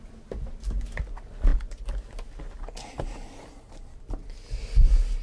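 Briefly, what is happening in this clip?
Cardboard boxes being handled and moved on a table.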